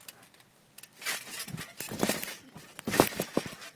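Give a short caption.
Jumping and flipping on a trampoline.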